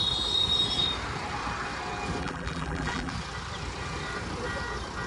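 JCB 3DX backhoe loader's diesel engine running with a low rumble while it works. A high-pitched vehicle horn sounds once for about a second just after the start.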